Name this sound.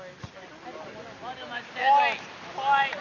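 voices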